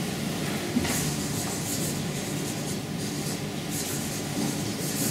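Marker pen writing on flip chart paper: a series of short, faint scratching strokes, starting about a second in.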